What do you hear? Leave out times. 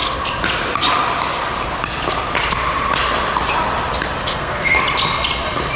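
Pickleball rally: a hard plastic ball popped back and forth off composite paddles in repeated sharp pops, echoing in a large indoor hall.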